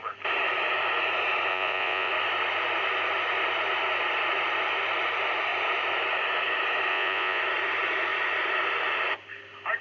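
Loud, steady FM receiver hiss from a Yupiteru multi-band scanner tuned to the ISS downlink on 145.800 MHz: the open-squelch noise heard when the station stops transmitting between answers. It cuts off suddenly near the end as the signal returns, with a moment of radio speech at the start and again just after.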